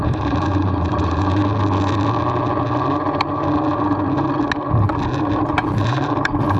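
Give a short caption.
Zipline pulley running along a rope line, carrying a wooden clay-target holder, heard from a camera riding on the carriage.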